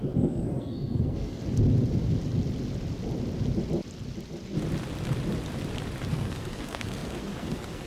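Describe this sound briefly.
Thunder rumbling over rain.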